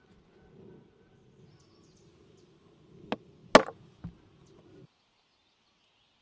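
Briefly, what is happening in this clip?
Mallet strikes on a leather pricking iron, punching stitching holes through leather into a wooden board.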